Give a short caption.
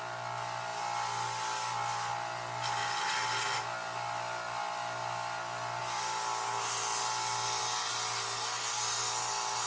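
Belt grinder with a zirconia abrasive belt grinding mill scale off a piece of steel: a steady motor hum under a hissing grind.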